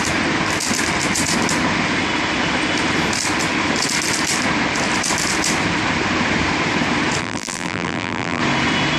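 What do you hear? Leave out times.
Sharp clicks of a 3x3 Rubik's Cube's layers being twisted by hand, coming in irregular clusters of quick turns over a steady background hiss.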